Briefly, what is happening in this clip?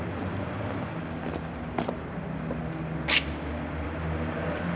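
City street traffic: cars running past with a steady low engine hum and road noise.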